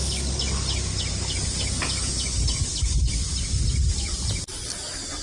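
Rural outdoor ambience: a run of short, high chirps repeating about three times a second over a low rumble. The sound drops quieter about three-quarters of the way through.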